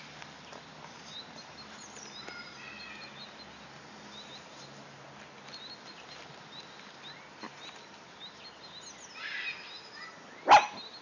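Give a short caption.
A small dog yapping.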